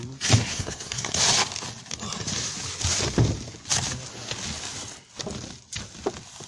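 Snow shovel scraping and crunching through packed snow in several separate strokes.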